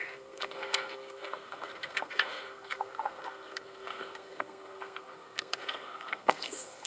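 Scattered small plastic clicks and rattles of a car stereo head unit and its wiring harness being pulled out of the dash, over a faint steady hum that stops about six and a half seconds in.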